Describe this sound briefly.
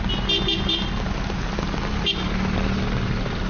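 Vehicle engines running in slow traffic on a rain-soaked street, with a steady rain hiss underneath.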